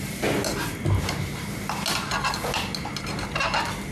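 Metal spoon stirring a liquid dressing in a ceramic bowl, clinking and scraping against the bowl in a few scattered, irregular taps.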